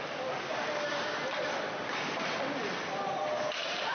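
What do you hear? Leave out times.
Ice hockey play: repeated knocks and thuds of pucks, sticks and players against the boards, over many voices calling and shouting from the stands and bench.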